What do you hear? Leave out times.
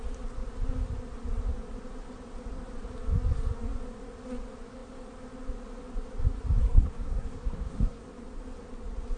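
Steady buzzing hum of a honeybee colony, Carniolan (Carnica) bees, around an opened hive during a frame inspection.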